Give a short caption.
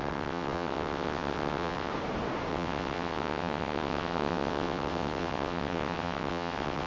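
Gulf surf breaking and washing up a beach, a steady rushing noise, with wind buffeting the microphone.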